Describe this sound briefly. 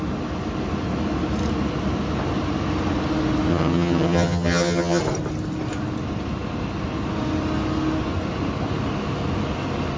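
Excavator engine and hydraulics running steadily while its bucket works bricks loose from a brick wall.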